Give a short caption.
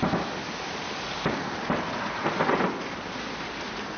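Aerial firework shells bursting at a distance: more than a dozen irregularly spaced bangs over a continuous hiss.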